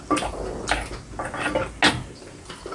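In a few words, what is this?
cutlery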